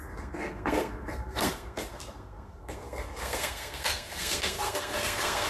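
Hands tearing open a securely taped small cardboard box: a few separate sharp rips and scrapes of tape and cardboard, then steadier rustling of paper packing from about three seconds in.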